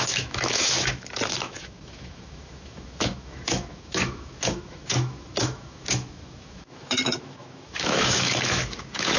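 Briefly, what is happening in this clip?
Hands pressing and squeezing slime.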